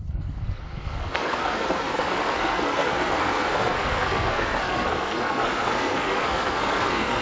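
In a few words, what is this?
waterfall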